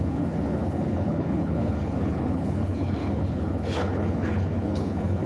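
Steady low mechanical rumble of the tug's machinery running under load to drive the fire monitor jet, heard inside the wheelhouse. A couple of short clicks come about four and five seconds in.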